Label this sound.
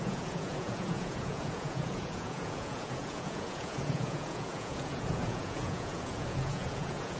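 thunderstorm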